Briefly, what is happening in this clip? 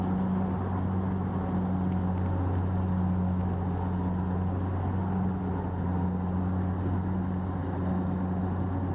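Kubota DC-70 Plus combine harvester's diesel engine running steadily under load as it harvests rice, a low, even hum.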